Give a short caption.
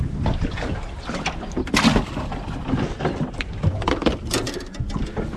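Irregular knocks, clunks and rustling of fishing gear being handled aboard a boat, over a steady low rumble.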